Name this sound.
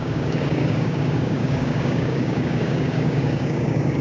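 engine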